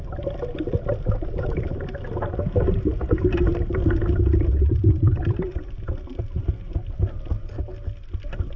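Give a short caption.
Underwater sound on a shallow coral reef.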